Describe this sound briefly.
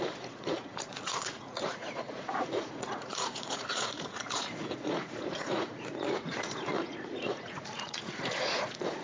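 Close-up crunching and chewing of a crisp fried papad eaten with rice.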